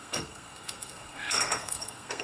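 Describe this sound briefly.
Metal tent-frame pipes clinking and knocking together as the tubes are fitted into their joints.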